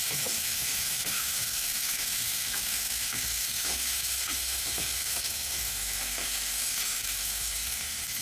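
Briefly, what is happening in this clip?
Freshly added chopped ivy gourd sizzling in hot oil in a stainless steel kadai. It is stirred with a metal spoon that clicks and scrapes against the pan now and then.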